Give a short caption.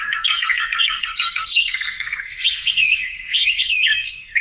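Songbirds singing together.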